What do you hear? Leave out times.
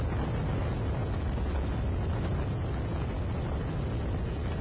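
Steady, loud engine and air noise from a light sightseeing aircraft in flight.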